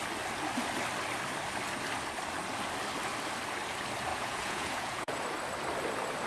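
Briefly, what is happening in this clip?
Steady rush of a flowing stream, an even wash of water noise that holds through a few brief breaks.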